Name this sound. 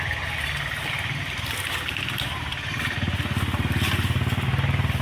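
small engine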